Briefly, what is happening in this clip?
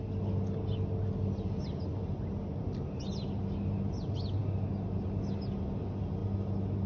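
Steady low outdoor rumble with a strong hum, like distant traffic, throughout.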